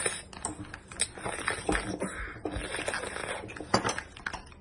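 A child slurping sticky natto off metal chopsticks, with a loud slurp at the start, then irregular wet slurping and chewing sounds broken by light clicks, one sharper click about four seconds in.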